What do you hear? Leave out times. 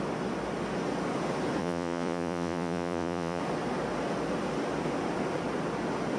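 Ocean surf breaking on a beach, a continuous wash of waves that swells and eases gently.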